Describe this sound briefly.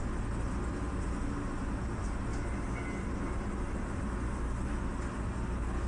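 Keihan 7200 series electric train running along the line, heard from just behind the driver's cab: a steady deep rumble of the wheels and running gear on the track.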